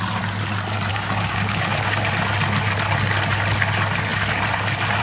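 Water from the outlet pipe of a Deepwater BLDC 12000 pump running at full power, pouring and splashing steadily into a full tub of water, with a steady low hum underneath.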